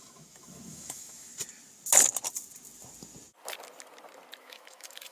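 Light jangling and clicking rattles inside a car, with a loud clatter about two seconds in. The low rumble of the car cuts out abruptly about halfway through.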